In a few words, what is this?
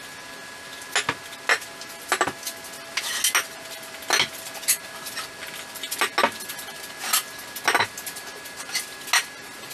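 clinking objects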